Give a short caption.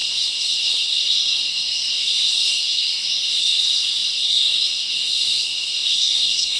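Steady chorus of insects trilling high in pitch, continuous and unbroken.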